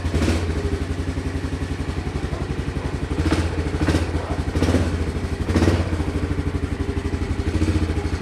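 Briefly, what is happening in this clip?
Yamaha Big Bear ATV's single-cylinder four-stroke engine running steadily as the machine is ridden, now on a new aftermarket carburetor after sitting for years.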